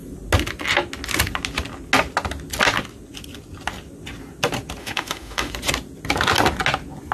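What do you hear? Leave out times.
A thin clear plastic bag being handled and pulled open.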